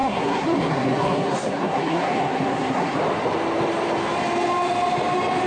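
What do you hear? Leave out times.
Electric multiple unit (EMU) local train running past close by as it accelerates.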